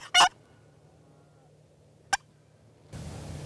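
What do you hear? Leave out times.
Wild turkey calling.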